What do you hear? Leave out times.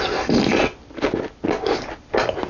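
Close-miked chewing of fried BHC cheese balls: wet, crackly crunching of the fried crust in many small irregular clicks.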